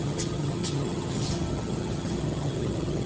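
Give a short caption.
Steady low machine hum.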